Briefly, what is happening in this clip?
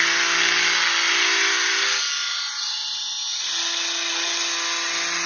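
Braun Silk-épil 9 Flex epilator running with its gentle cap fitted, drawn over the skin of a leg: a steady motor hum under a high, hissy buzz.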